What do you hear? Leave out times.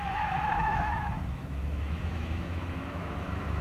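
Tyres of a Volvo station wagon squealing under hard cornering through an autocross cone slalom, over the steady drone of its engine.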